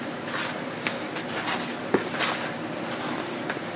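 A T-shirt being unfolded and smoothed flat by hand, fabric rustling and brushing against a blanket, with a few small clicks and one sharper click about two seconds in.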